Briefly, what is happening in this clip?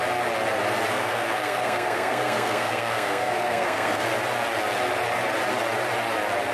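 Several small motorcycle engines running and revving continuously as the bikes circle inside a steel-mesh globe of death. Their pitches overlap and keep rising and falling.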